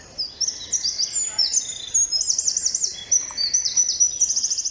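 Songbirds singing in the woods: high whistled notes and quick rapid trills, with a fast trill about halfway through and another near the end.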